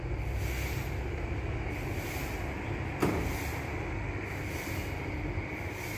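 Small vacuum forming machine running with a steady hum and hiss while its heater box sits lowered over the clamped acrylic sheet. A single sharp click comes about three seconds in.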